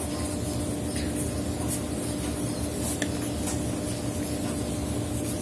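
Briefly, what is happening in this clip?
Pen scratching on ruled notebook paper as words are written, faint, over a steady low hum.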